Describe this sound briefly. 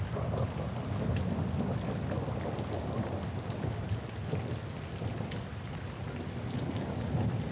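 Steady rain pattering, with fine drop ticks.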